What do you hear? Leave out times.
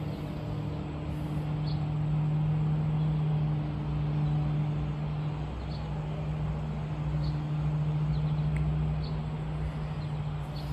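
Outdoor ambience: a steady low hum runs throughout.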